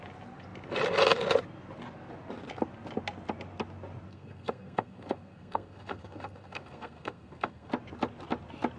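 Rubber balloon dabbed again and again against the side of a cement flower pot: a quick, irregular run of light sharp taps, with a louder rustling scrape about half a second in.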